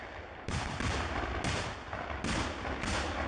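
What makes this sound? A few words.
cannon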